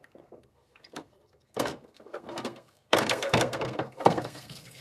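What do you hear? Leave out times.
Knocks, clicks and scrapes of hard plastic as the filter housings of an under-sink reverse-osmosis water purifier are unscrewed and pulled off. Water sloshes and drips from the opened housings.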